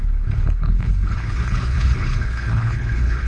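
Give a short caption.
Snowmobile running along a trail, the engine's pitch rising and falling with the throttle, over a heavy low rumble and a steady high whine.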